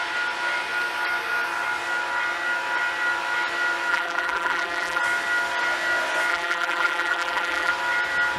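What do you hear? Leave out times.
Approaching CP freight train's lead diesel locomotives: a steady hum with a held whine of several tones, growing louder as they come closer.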